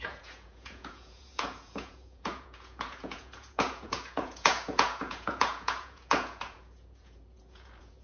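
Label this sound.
high heels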